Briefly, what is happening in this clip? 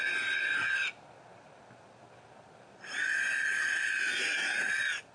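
Cordless drill boring 5/16-inch holes into the side of a plastic olive barrel.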